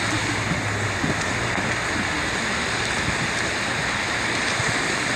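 Steady rush of a waterfall pouring over rocks, with a single faint click about one and a half seconds in.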